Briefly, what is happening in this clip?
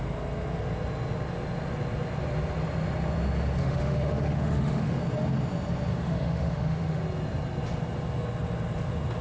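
Scania L94UB bus's diesel engine and drivetrain running, heard from inside the cabin as it drives, a steady low rumble whose note rises and falls with speed.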